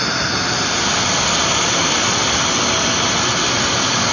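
Steady rushing hiss that cuts off abruptly near the end.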